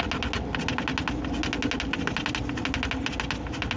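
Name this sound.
knife strop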